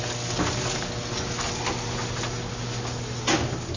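Steady low hum of a hotel elevator car in motion, with a short knock about three and a half seconds in.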